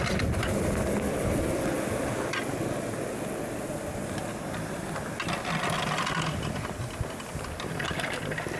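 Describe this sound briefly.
A ski surface lift running, heard from its hanger.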